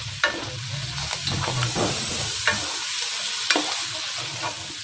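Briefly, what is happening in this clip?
Sliced button mushrooms sizzling as they land in hot butter.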